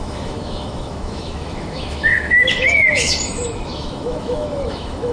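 Wild birds chirping and calling, with the loudest burst of whistled notes about two and a half seconds in. Low, repeated cooing notes come in during the second half.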